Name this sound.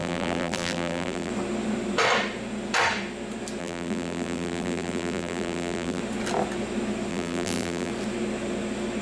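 TIG welder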